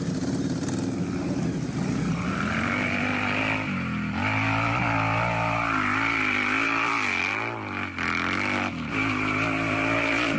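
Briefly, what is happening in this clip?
Hero Pleasure scooter's single-cylinder engine running while riding, heard loud and close.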